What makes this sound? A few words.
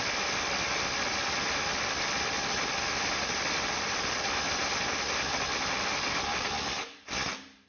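impact driver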